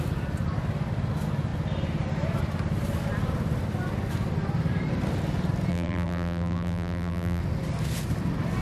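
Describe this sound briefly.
Busy outdoor street-market ambience: a steady low rumble of street traffic under people talking nearby, with a few small clicks and rustles.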